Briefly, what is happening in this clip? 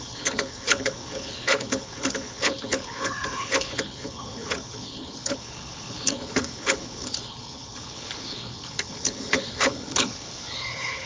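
Nakamichi Unidirectional Auto Reverse cassette mechanism pulling the tape out, turning it over and reloading it.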